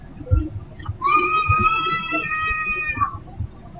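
A drawn-out, high-pitched animal call in the background, lasting about two seconds and starting about a second in, steady in pitch and dropping at the end.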